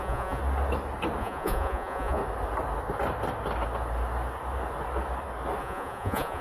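Hard plastic dashboard trim being handled and fitted during reassembly: a few sharp clicks and knocks, the loudest near the end, over a low steady hum.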